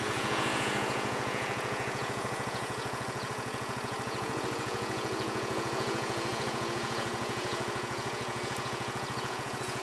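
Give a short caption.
A small engine running steadily, its pitch drifting up and down a little.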